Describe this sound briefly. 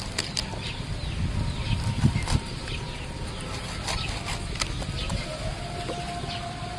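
A large kitchen knife slicing the rind off a fresh pineapple on a wooden board: a string of short, crisp cuts and scrapes.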